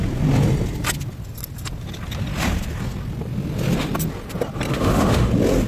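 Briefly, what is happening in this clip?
Handling noise from wooden-disc clamps on threaded steel rods being fitted across an acoustic guitar body: scraping, rubbing and light clicks.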